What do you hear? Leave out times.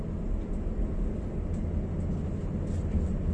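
Steady low drone of an intercity coach's engine and tyres, heard from inside the driver's cab while under way.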